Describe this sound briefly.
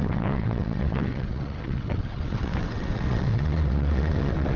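Motorcycle engine running while riding, its pitch rising and falling as it speeds up and slows.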